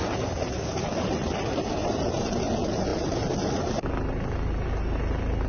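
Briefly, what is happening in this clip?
Steady, loud drone of a helicopter in flight, heard from aboard: engine and rotor noise with rushing wind.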